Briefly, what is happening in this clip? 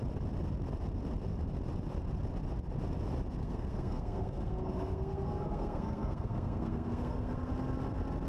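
Car driving at road speed, with heavy wind noise on an outside-mounted microphone.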